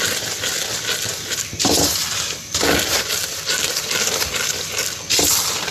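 Semolina sizzling as it roasts in hot oil in a steel pan, with a spoon stirring and scraping it round in uneven strokes. The semolina is being browned slowly on a low flame.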